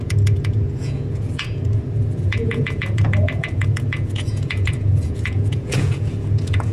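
Light, sharp clicks and taps of hand tools on the open valve gear of a Mitsubishi 4D56 diesel engine during valve-clearance adjustment, coming in a quick even run of about four or five a second through the middle, over a steady low hum.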